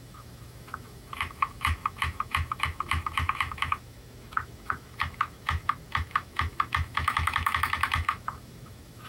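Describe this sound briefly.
Wombat Coleus mechanical keyboard keys clacking under typing.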